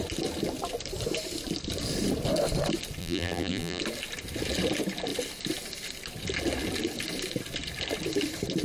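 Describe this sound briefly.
Underwater sound picked up by a camera in a waterproof housing.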